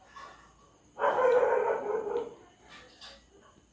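A dog barking, one burst starting a little over a second in and lasting about a second, followed by a few fainter short sounds.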